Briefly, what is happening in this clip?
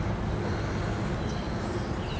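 Steady rumble of distant traffic with a faint steady hum, and a few faint, short, high chirps.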